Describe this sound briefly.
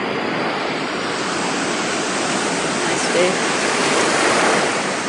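Sea surf breaking on the shore.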